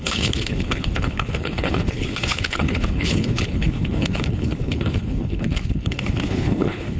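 Snowmobile engine running hard as the machine climbs through snow, picked up close by a camera mounted on the hood, with wind buffeting the microphone and frequent rattling knocks.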